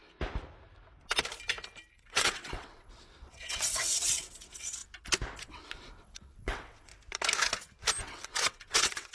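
AGS-17 automatic grenade launcher firing, heard as sharp cracks with a metallic clink, about a dozen at uneven spacing, roughly one or two a second.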